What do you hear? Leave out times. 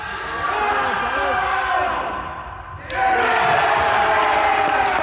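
Teammates shouting encouragement, short repeated calls, over thumps of hands striking a pommel horse.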